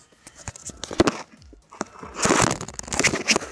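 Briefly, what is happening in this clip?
Handling noise from a camera being grabbed and moved: scattered knocks and clicks.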